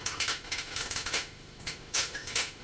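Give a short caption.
Hand-wrought iron lock mechanism of a 19th-century Empire-style chest lid being worked.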